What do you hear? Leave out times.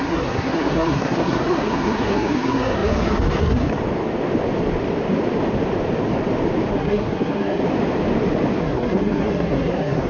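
A small creek rushing over rocks close to the microphone: a steady water noise.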